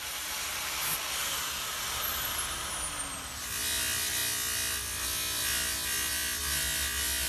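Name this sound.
angle grinder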